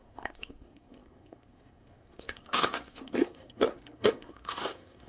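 Crisp crunching as a batter-fried piece of Korean street food is bitten and chewed: a quiet start, then about six crunches from a little under three seconds in, roughly one every half second.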